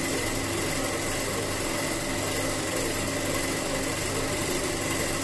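Steady mechanical hum with a faint high whine, running evenly without change.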